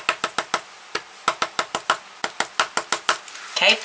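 Pencil eraser tapping quickly on paper, stamping dots of ink, about five light taps a second with brief pauses.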